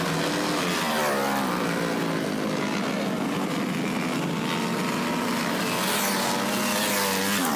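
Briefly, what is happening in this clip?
Several flat track racing motorcycles lapping, loud and continuous.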